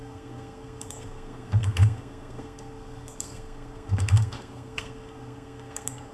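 Computer keyboard keystrokes in two short clusters, about one and a half seconds in and again about three and a half seconds in, with a few lighter clicks between, over a steady low hum.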